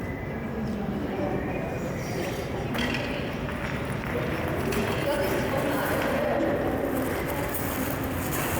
Uni, Salzburg, Österreich - In einem Torbogen
Stimmen, Schritte, Passage eines Velos. Jemand telefoniert.